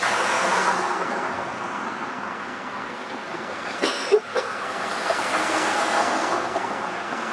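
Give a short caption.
Road traffic: several cars passing in turn, each a slow swell and fade of tyre and engine noise.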